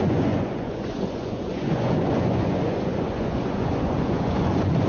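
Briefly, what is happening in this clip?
Ocean surf.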